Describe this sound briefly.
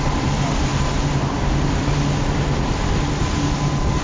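Sportfishing boat underway: a steady engine drone with a thin steady whine above it, over a constant rush of water and wind noise.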